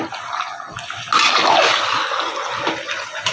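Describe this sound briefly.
A spatula stirring raw marinated mutton and sliced onions in an open aluminium pressure cooker. The wet mass slides and squishes.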